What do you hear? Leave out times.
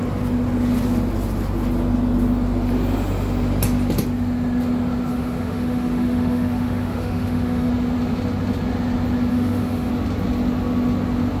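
Steady machinery hum inside a passenger train carriage, from the air conditioning and running equipment: a low drone under a steady mid-pitched tone.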